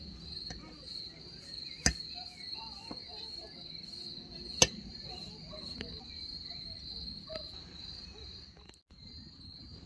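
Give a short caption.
Crickets chirping in a steady, fast-pulsing high trill.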